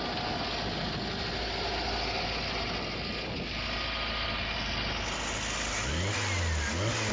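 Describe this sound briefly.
A 1960 Volkswagen Beetle's air-cooled flat-four engine running as the car rolls and settles to idle.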